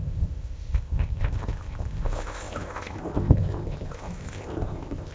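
Kayak paddle strokes dipping and splashing in the river water. A loud low rumble on the camera microphone, most likely wind, runs underneath and cuts off abruptly near the end.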